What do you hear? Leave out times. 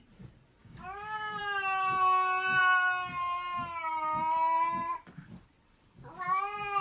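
A cat yowling in a standoff with another cat: two long, drawn-out, steady yowls.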